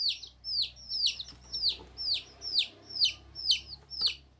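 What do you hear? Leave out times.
Baby chicks peeping without pause.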